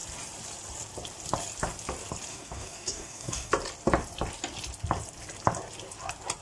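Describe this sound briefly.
Wooden spoon stirring a sizzling tomato sauce in a frying pan: irregular scrapes and taps of the spoon against the pan over a soft, steady sizzle.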